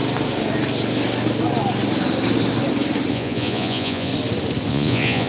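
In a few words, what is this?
crowd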